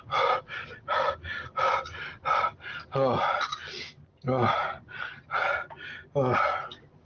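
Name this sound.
panting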